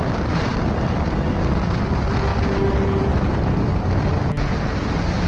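Honda CBR650F's inline-four engine running steadily at highway speed, about 100 km/h, mixed with heavy wind rush over the onboard microphone.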